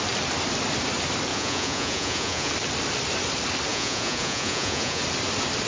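Heavy monsoon downpour: a steady, even hiss of rain pouring onto a flooded street and pavement.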